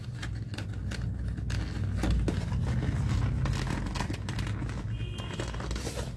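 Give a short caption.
Cardboard packaging being opened and handled by hand: flaps rustling and scraping, with many small irregular clicks and scuffs as the boxes and glasses case are pulled out, over a steady low hum.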